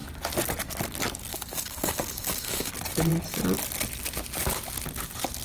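Clear plastic shrink-wrap on a cardboard box crinkling and tearing as it is picked and peeled off, in irregular crackles with a sharper snap about four and a half seconds in.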